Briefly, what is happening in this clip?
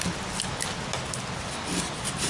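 Knife blade shaving curls off a resin-soaked fatwood stick.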